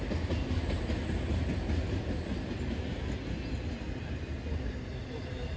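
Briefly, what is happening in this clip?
Autorack freight cars rolling past on steel wheels and rails.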